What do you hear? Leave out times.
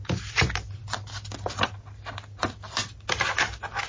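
Clear plastic sleeves crinkling and clicking as they are handled, and small round paper stickers peeled from their sheet and pressed onto the plastic, in scattered clusters of light rustles.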